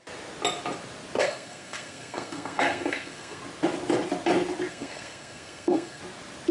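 Light, irregular metallic clinks and taps as a glass panel and its gasket are worked into a wood stove's metal door frame, a dozen or so small knocks, some ringing briefly.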